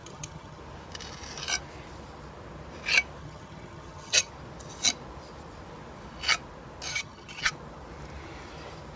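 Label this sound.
trowel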